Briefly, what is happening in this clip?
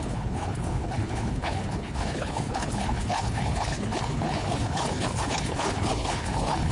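Hooves of a column of cavalry horses walking on gravel: many overlapping, irregular clip-clops with no break.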